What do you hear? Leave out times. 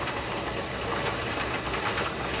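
Running noise of a Thunderbird limited express electric train heard inside the carriage, played back sped up about five and a half times: a steady rushing hiss crowded with rapid clicks of the wheels over the rails.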